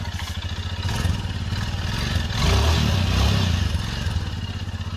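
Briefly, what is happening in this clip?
Motorcycle engine running at idle, growing louder several times as the throttle is opened.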